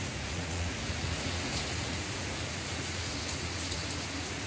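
Downpour of rain falling steadily, heard from under a porch awning: a dense, even hiss with scattered drop hits.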